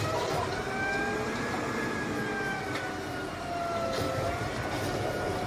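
Heavy vehicle running with a steady low rumble, under a high squealing whine that drifts slowly up and down in pitch.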